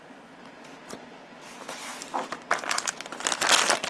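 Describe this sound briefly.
A few faint clicks of handling.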